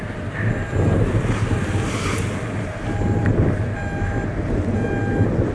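Wind rumbling on an action camera's microphone, with faint short beeps recurring every second or so.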